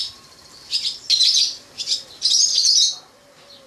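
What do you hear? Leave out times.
Barn swallows at the nest chirping and twittering: short high chirps keep coming.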